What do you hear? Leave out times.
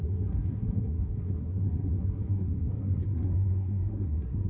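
Airbus A320-family airliner's jet engines at takeoff thrust, heard from inside the cabin over the wing: a loud, steady rumble and rush through the takeoff roll and the climb after liftoff.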